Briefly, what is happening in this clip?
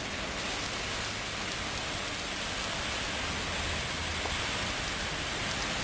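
Heavy rain pouring down steadily in a bad storm, a constant, even rushing hiss.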